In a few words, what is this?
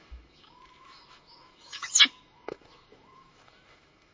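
animal call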